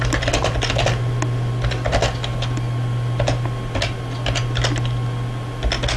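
Typing on a computer keyboard: uneven runs of quick key clicks, over a steady low hum.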